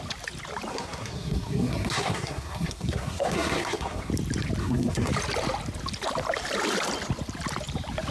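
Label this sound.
canoe paddling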